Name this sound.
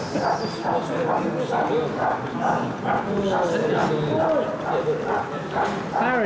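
crowd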